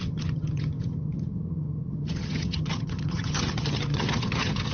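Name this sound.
plastic packaging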